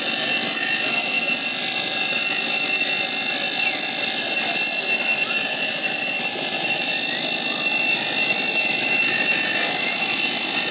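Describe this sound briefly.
Cicadas in a steady, high-pitched buzzing drone, several shrill tones held unbroken over a background hiss.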